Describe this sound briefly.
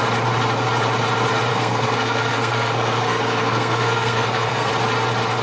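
Metal lathe running steadily at a reduced spindle speed, its motor and drive giving a constant hum as it turns a nylon bar in the chuck.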